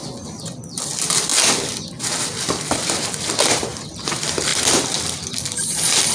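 Cardboard and plastic packaging being torn and crumpled by hand: several short bursts of rustling and crinkling, the loudest about one and a half seconds in.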